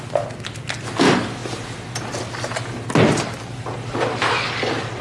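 Two loud thuds about two seconds apart, each with a short ringing tail, with a few fainter knocks between them over a steady low hum.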